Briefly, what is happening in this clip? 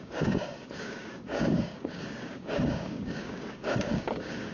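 A mountain biker's heavy, wheezing breathing from exertion.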